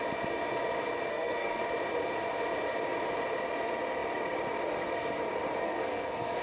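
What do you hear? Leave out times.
Mori Seiki MV-1003B vertical machining center running: a steady mechanical hum and whine of several constant tones over a hiss.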